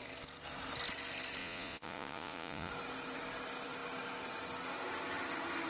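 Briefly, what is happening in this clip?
Milling machine spindle running steadily while a twist drill bores into a metal block, stepping up through larger drills to open a main bore.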